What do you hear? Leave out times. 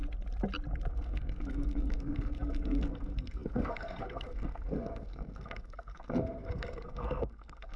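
Underwater sound picked up through an action camera's waterproof housing: water rushing and gurgling over a low rumble, broken by scattered knocks and clicks.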